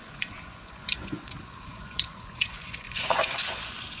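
Battered banana pieces frying in hot oil: a steady sizzle with sharp scattered pops of spitting oil, and a short louder rush of sizzling a little after three seconds in.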